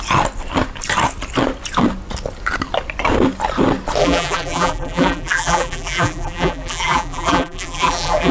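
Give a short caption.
Clear ice cubes being bitten and chewed close to a clip-on microphone.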